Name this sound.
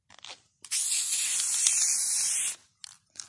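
spray can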